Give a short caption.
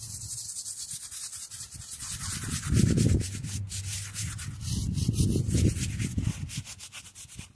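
A hand-held bristle brush scrubbing a weathered stone headstone in rapid scratchy back-and-forth strokes.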